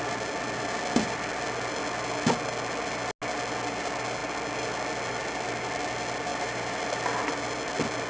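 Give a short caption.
Steady electrical hiss and hum from a pipe inspection camera's recording system, with a few short knocks.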